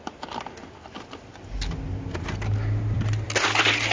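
Scattered light clicks and taps from handling a plastic spray bottle. From about halfway a low rumble of handling or wind noise on the microphone sets in, with a burst of rustling noise near the end.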